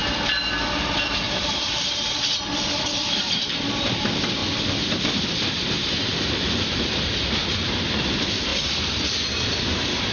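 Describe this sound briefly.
CSX freight train led by three GE diesel locomotives (ES44AC, CW44AC and C40-8) approaching and passing, its engines growing louder.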